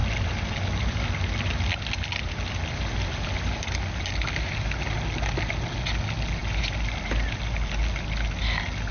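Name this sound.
crab shell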